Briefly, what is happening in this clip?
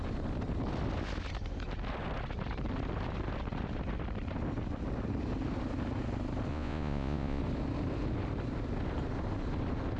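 Enduro motorcycle engine running under way, half buried in heavy wind buffeting on the microphone.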